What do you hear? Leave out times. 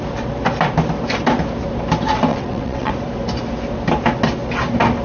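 Irregular light taps and clicks of slices of bread being moved and pressed on a metal baking sheet.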